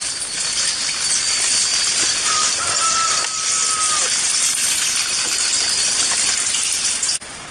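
Irrigation water spraying from garden emitters, a steady hiss that starts suddenly just after the beginning and cuts off shortly before the end.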